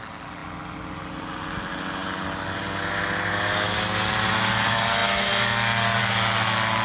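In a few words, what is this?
gyroplane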